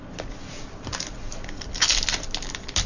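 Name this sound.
card pack wrapper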